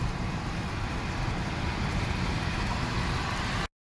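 Road noise inside a moving car's cabin: a steady low rumble with tyre and wind hiss, cutting off abruptly near the end.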